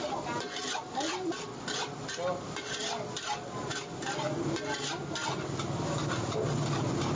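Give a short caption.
Metal spatula scraping and clanking rapidly against a steel wok as fried rice is stir-fried, with frying sizzle underneath.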